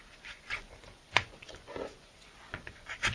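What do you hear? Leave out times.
Knife work on a spotted mackerel on a plastic cutting board.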